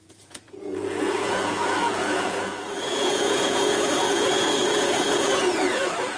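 Kenwood stand mixer with its dough hook kneading a stiff dough, after a few light clicks. The motor starts about half a second in, runs steadily with a whine that rises a little over halfway through, then winds down with a falling pitch near the end.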